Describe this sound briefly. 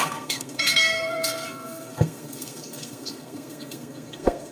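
Metal spatula scraping and clanking in a wok while eggplant fries, with the oil sizzling underneath.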